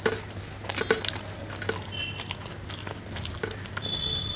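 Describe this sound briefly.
Close-miked chewing and biting of crispy fried puri and curry: irregular crunches, mouth clicks and wet smacks, some sharper and louder than others, over a steady low hum.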